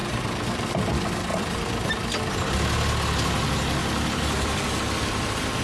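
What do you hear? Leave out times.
Isuzu Forward truck's diesel engine idling steadily.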